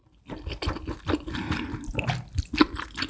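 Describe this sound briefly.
Close-miked eating of spicy kalguksu ramyun noodles: chewing with crisp crunching and wet mouth clicks.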